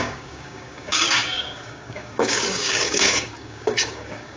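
Steel spoon stirring thick dosa batter in a steel vessel, clinking and scraping against the metal sides: a few sharp clinks, with a scraping stretch and the loudest clink in the middle.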